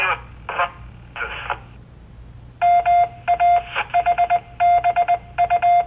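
A few clipped syllables of a voice over a two-way radio channel, then the repeater's Morse code identifier: a run of loud, buzzy beeps at one pitch, long and short, lasting about three seconds.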